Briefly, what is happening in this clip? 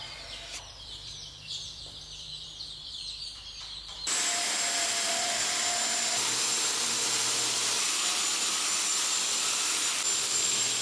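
Wood being sanded by hand with sandpaper.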